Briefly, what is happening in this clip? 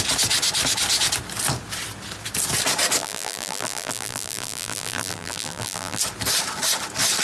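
Sanding block rubbed in quick back-and-forth strokes over a painted surface, in runs broken by short pauses: distressing the light top coat to bring the dark paint beneath back through.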